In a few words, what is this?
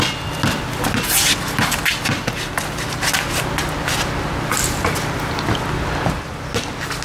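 basketball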